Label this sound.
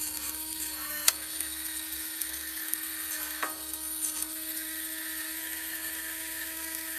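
water pump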